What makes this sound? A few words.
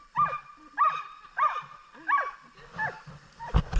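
dog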